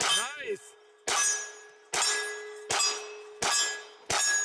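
A steel target being hit by a quick string of shots from hand-reloaded 9mm rounds. There are six sharp metallic clangs, less than a second apart, and each one rings on until the next. The rounds are firing and striking the steel.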